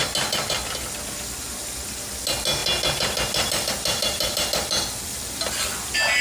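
A metal utensil stirring in a saucepan, clinking rapidly against the pot about six times half a second in two runs with a short pause between, over a faint sizzle.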